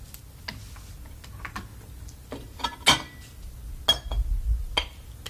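Kitchen utensils clinking against a pot and serving dish as a portion of stew is dished up: a handful of light, separate clinks, the loudest about three seconds in with a brief ring.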